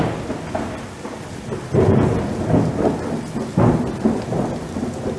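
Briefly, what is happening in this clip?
Steady rain with rumbles of thunder.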